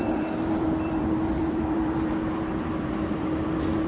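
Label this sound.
track loader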